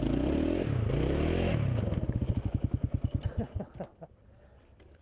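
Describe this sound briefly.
Kawasaki KLR650's single-cylinder engine revving up and down as the bike goes down in a crash.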